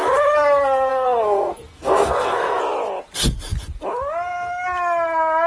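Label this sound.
cat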